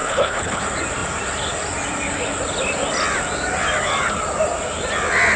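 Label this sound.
bird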